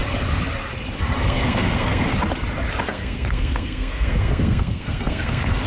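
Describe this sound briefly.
Mountain bike riding fast down a dirt forest trail: wind buffets the microphone over a steady rush of tyres on dirt, with frequent knocks and rattles as the bike goes over bumps.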